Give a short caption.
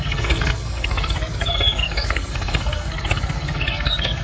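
Tractor engine running steadily with a fast knocking beat, with a few short high chirps over it.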